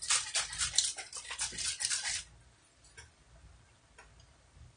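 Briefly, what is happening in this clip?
Thin plastic wrapping crinkling and crackling as it is handled, with many quick crackles.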